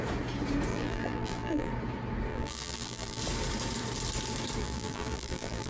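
Matzo meal pancake batter sizzling in hot oil in a cast-iron skillet, a steady hiss that swells about two seconds in as the scoop of batter goes into the pan. Two light knocks come before it.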